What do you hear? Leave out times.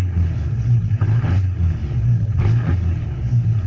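Competition car's engine running at a standstill, heard from inside the stripped cabin.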